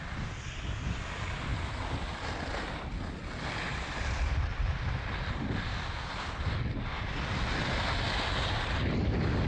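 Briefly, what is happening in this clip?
Wind rushing over a GoPro's microphone while skiing downhill, mixed with the hiss of skis sliding over groomed snow.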